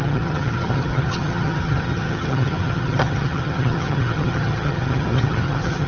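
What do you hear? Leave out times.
Steady low hum of a stationary car running, heard from inside its cabin, with a few faint light clicks.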